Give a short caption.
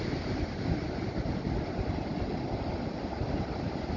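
Ocean surf breaking and washing up a sandy beach.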